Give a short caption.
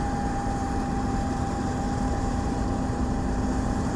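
Combine harvester running while cutting and threshing barley: a steady engine and machinery drone with a steady whine, growing louder as the machine draws nearer.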